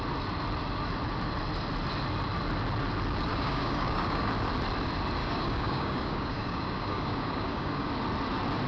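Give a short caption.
Double-stack container freight train rolling past at close range.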